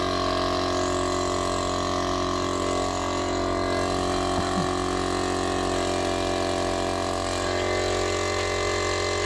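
Paint-spraying air compressor running steadily: a constant, even machine hum with no change in speed.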